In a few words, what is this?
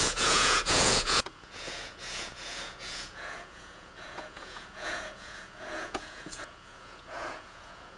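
breathing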